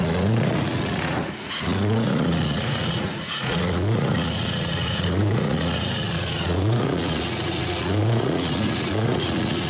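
Diesel truck engine revved in quick repeated blips, about one and a half a second, through a side-exit exhaust pipe.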